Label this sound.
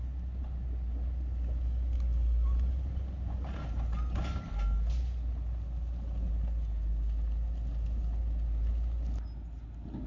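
motor grader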